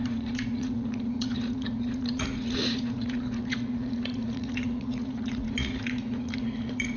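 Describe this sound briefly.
A person chewing food close to the microphone: soft wet mouth clicks and smacks.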